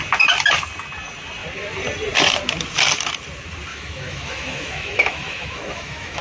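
Hard plastic parts of a stacking ball-tower toy clicking and knocking together as its tiers are handled and fitted onto the base: a quick run of clicks at the start, then two louder clatters about two and a half and three seconds in.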